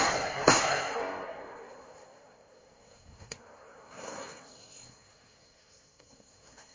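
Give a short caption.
Small whistling firework going off: a fizzing fuse.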